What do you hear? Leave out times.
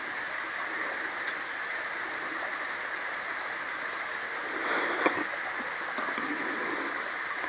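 Steady rushing of a stream running through the whole stretch.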